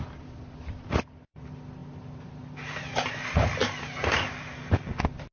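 Plastic Lego Technic parts of a model road roller clicking and knocking as they are handled, with a stretch of rustling handling noise and several louder knocks about two and a half to four and a half seconds in.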